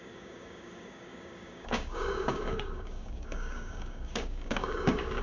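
Steady electrical hum, then from about two seconds in a low rumble with several knocks, clicks and two stretches of scraping as books and a boxed set are shifted on a wooden shelf and pulled out.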